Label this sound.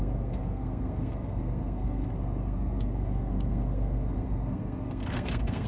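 chip bag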